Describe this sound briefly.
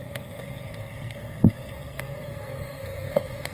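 Muffled underwater sound heard through a waterproof camera housing.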